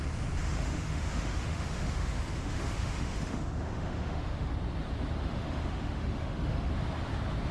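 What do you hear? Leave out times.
Steady rush of wind and water on a moving boat, with wind buffeting the microphone.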